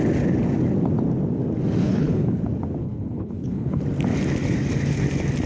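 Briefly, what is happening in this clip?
Bass boat's electric trolling motor humming in spells, starting and stopping several times, under wind noise on the microphone.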